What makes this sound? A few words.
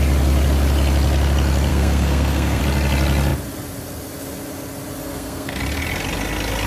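boat engine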